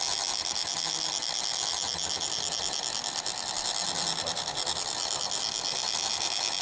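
Metal chak-pur, the ridged sand funnel of Tibetan sand-mandala making, rasped with a rod so that it vibrates and trickles coloured sand from its tip. The sound is a steady, even scraping that pulses several times a second.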